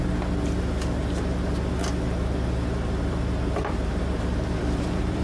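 A few light clicks from a plastic trim tool prying at the Toyota Tundra's fog light bezel and its clips, the sharpest about three and a half seconds in, over a steady low hum.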